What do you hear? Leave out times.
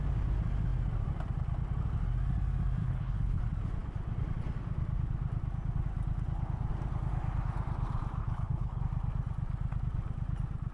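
Triumph Thruxton R's 1200 cc parallel-twin engine running steadily while under way, with wind rushing over the microphone.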